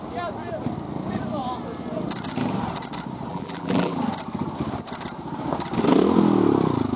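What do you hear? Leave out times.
Trials motorcycle engine idling and blipped repeatedly, its pitch rising sharply and falling back several times.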